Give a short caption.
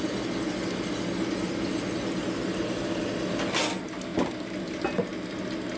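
Honing machine running steadily with a low hum as the stone hone cuts a bearing bore under light pressure.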